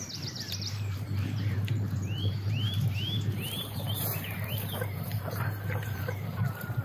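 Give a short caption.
Water poured from a glass jar over vegetables to rinse them.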